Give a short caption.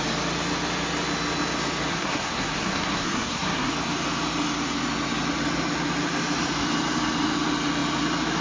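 Wood-Mizer LT35 portable band sawmill running steadily as its band blade saws through a wide cant, the engine holding a constant note.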